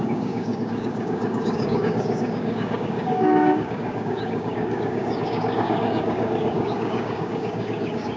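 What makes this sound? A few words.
diesel locomotive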